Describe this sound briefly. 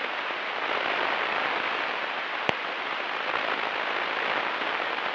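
Steady rushing cabin noise of a Cessna 172 Skyhawk in flight on final approach: airflow and engine blended into an even hiss that swells and eases slightly.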